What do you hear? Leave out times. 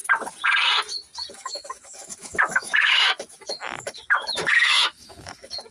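Male Coturnix quail crowing.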